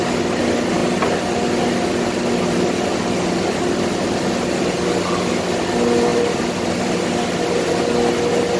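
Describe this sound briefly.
Factory machinery running, with a large plastic injection moulding machine among it: a steady drone carrying several low, steady humming tones.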